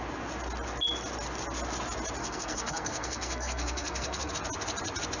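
Two steaks sizzling in hot oil in a frying pan, a steady fast crackle. A brief high ping sounds about a second in.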